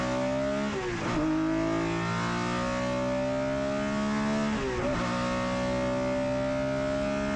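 BMW M1 race car's straight-six engine heard from inside the cockpit, accelerating hard: the pitch climbs steadily in each gear and drops sharply at two upshifts, about a second in and about four and a half seconds in.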